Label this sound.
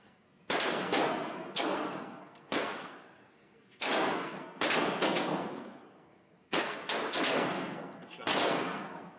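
pistol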